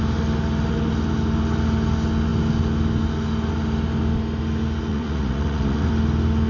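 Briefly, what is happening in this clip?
Bobcat compact track loader's diesel engine running steadily as the machine drives over the dirt.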